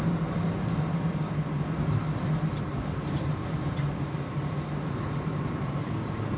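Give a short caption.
Steady in-cabin noise of a Subaru Forester with a 2.0-litre flat-four engine cruising at motorway speed: a low engine hum under tyre and wind noise.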